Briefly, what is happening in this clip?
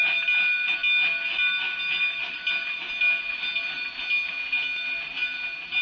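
K36 narrow-gauge 2-8-2 steam locomotive working hard as it pulls a train away.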